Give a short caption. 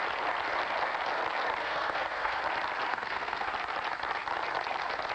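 A large crowd applauding.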